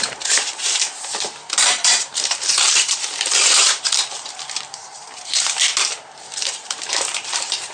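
White paper wrapping on a small parcel being cut with scissors and then torn and crumpled off the box by hand: irregular bursts of paper rustling and ripping.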